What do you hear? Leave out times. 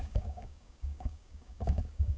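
Handling noise from a camera being moved and repositioned by hand: irregular low bumps and rumble with a few sharp clicks.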